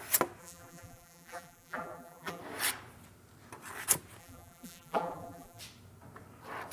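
Plastic spreader scraping body filler into the seam between a trunk lid and the body: a series of short, faint scrapes with a few sharp clicks.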